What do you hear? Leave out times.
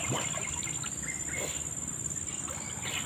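Outdoor ambience of a rural spring: a steady high-pitched insect drone, with scattered short bird chirps.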